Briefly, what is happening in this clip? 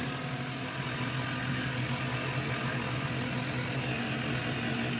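Laden goods truck's engine running steadily while driving along the highway, with a droning hum and road noise heard from inside the moving truck.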